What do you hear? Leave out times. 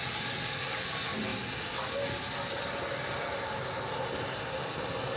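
Onion paste frying in hot oil in a metal pot, a steady sizzle.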